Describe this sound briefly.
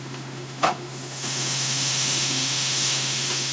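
Branzino fillets frying in butter in a hot nonstick pan.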